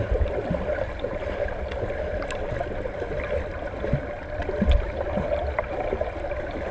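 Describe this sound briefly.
Pool water heard from under the surface, muffled: a steady gurgling wash from a swimmer's freestyle strokes and kicks.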